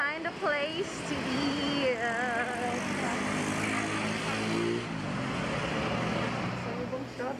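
Busy outdoor ambience: people's voices mixed with motor vehicle noise, with an engine-like hum rising slowly in pitch through the middle.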